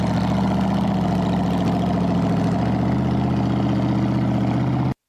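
Formula Offroad buggy's engine idling steadily and loudly, with a deep, even tone; the sound cuts off suddenly about five seconds in.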